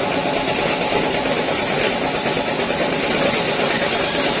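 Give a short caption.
Workshop machinery running steadily, a constant mechanical hum and hiss.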